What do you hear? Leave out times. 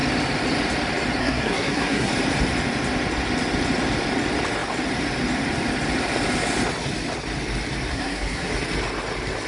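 Heavy construction machinery engines running steadily.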